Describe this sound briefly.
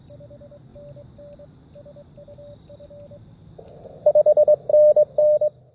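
Morse code (CW) tones at one steady pitch from an Elecraft KX2 transceiver on the 40-metre band.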